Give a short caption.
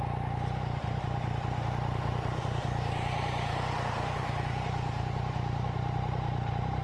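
Yamaha MT-09's three-cylinder engine running steadily at low speed in slow, stop-and-go traffic, with an even, unchanging note.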